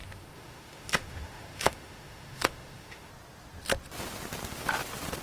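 Kitchen knife chopping long green chili peppers on a wooden board: five sharp chops, roughly one a second. In the last second and a half a steady hiss with small crackles comes in.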